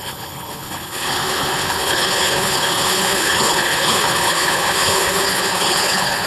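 Cheerson CX-20 quadcopter's four brushless motors spinning up about half a second in, then running with a steady high buzz. The pitch dips and comes back up briefly around the middle as the throttle is worked.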